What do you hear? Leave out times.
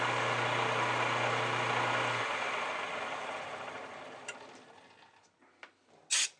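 Metal lathe running steadily with a low hum as a carbide-tipped tool takes a turning pass on a small scrap-metal part.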